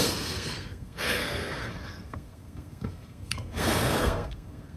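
Three soft breaths close to the microphone, each about half a second long, with a couple of faint clicks between the second and third.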